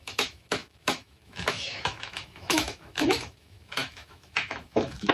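Clear plastic lid of a takeout bowl being pried off by hand, clicking and crackling in a run of sharp, irregular snaps that are loudest near the end.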